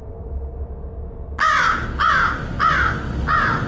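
A bird cawing: a run of about four short, harsh calls about 0.6 s apart, starting a little past one and a half seconds in, each falling in pitch and each fainter than the last, over a low steady rumble.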